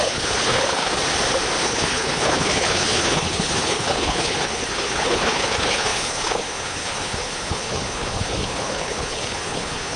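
Steady rush of ocean surf with wind on the microphone, and a few faint low calls from elephant seals on the beach.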